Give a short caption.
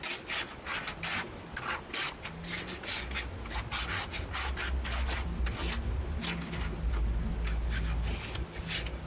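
British coins (£1 coins and other change) clinking and sliding on a desk as they are counted by hand and pushed into small groups.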